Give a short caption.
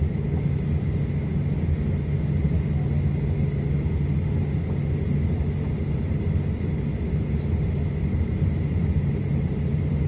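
Steady cabin rumble inside a Boeing 737-900 as it taxis, its CFM56 engines at idle with a steady low drone and a thin high whine.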